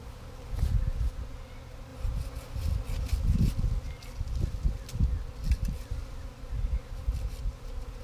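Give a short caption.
A swarm of honey bees buzzing around a hive box with a steady hum.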